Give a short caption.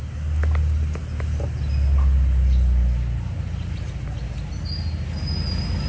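Small sharp clicks and scraping of a utility knife working on a car wire's insulation.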